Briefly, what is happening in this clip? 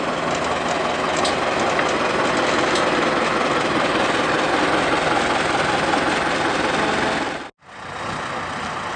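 Narrow-gauge train hauled by a small diesel locomotive, its engine and wheel-on-rail noise growing steadily louder.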